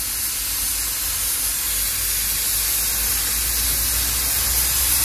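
Pressure cooker venting steam through its open vent pipe with the whistle weight taken off: a steady hiss that grows slightly louder, as the pressure is let out before the lid is opened.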